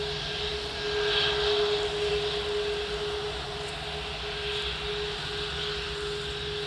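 Airbus A340-600's four Rolls-Royce Trent 500 turbofans running at low taxi power: a steady whine over a low rumble and hiss, swelling a little about a second in.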